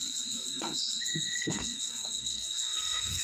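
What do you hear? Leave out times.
Night insects, crickets among them, trilling: a steady high trill, with a lower chirping line that comes and goes. A few soft knocks.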